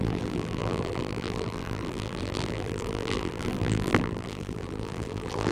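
Bowling alley sound: bowling balls rolling down the lanes with a steady low rumble, and a single sharp knock about three and a half seconds in.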